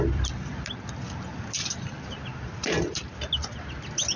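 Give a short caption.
Dark-eyed juncos pecking and shuffling in loose birdseed on a feeder tray close to the microphone: irregular taps and rattles of seed.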